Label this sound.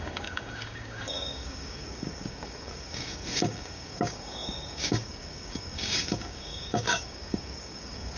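cleaver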